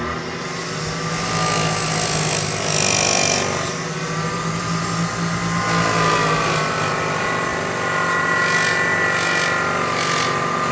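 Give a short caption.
Bench grinder running with a cloth buffing wheel while a steel hatchet head is pressed against it to polish it: a steady motor hum under a whine that slowly rises and falls as the pressure on the wheel changes.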